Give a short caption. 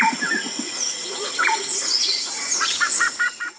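Birds chirping and whistling in short, scattered calls over a steady, thin, high-pitched whine and a low, rapid pulsing.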